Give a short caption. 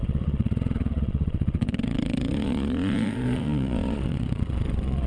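KTM 525 dirt bike's single-cylinder four-stroke engine running hard on a trail ride, its revs rising and falling again and again as the throttle is opened and closed.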